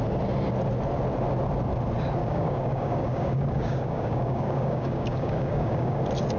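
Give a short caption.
Car cabin noise at highway speed: a steady low drone of engine and tyres on the road.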